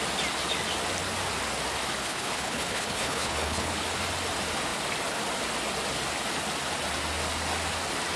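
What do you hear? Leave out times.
Stream water flowing steadily, a constant rushing hiss of current.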